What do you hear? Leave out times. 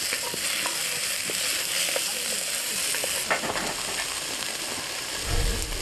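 Onions, garlic and vegetables frying and sizzling in a cast-iron Dutch oven over a campfire, stirred with a wooden spatula.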